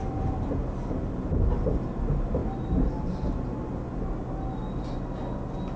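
Running sound inside a JR West 205 series commuter train's motor car (MoHa 205-103): a steady low rumble of wheels on rail, with a few knocks from rail joints about one to two seconds in.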